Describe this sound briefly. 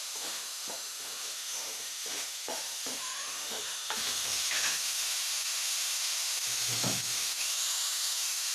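Minced chicken sizzling in a metal pan while a wooden spatula stirs in freshly added spice powders, with repeated scrapes and knocks against the pan.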